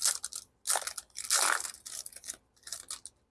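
Foil trading-card pack wrapper being torn open and crinkled by hand, in a few short crackling rips.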